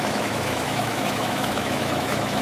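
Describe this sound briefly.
A brief whoosh.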